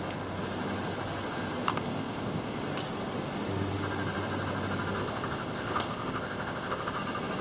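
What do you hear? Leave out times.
Small plastic clicks and taps from a Puregon injection pen being handled as a new cartridge is loaded.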